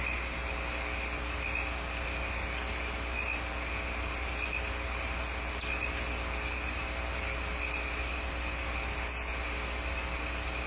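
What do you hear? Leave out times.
Steady electrical hum and hiss from a nest-box camera's microphone.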